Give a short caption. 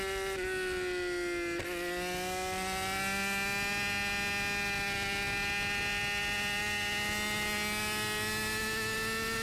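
2008 Yamaha R6's inline-four engine through an Akrapovic exhaust, running at high revs while riding.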